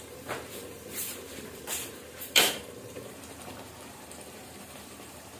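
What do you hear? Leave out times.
Scattered knocks and clatters of kitchen things being handled, about a dozen short ones.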